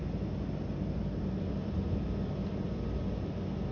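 Steady outdoor rumble with a hiss over it, even throughout, with no distinct events.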